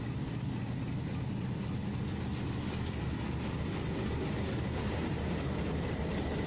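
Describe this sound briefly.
Diesel-electric passenger locomotive running steadily as it approaches, growing gradually louder.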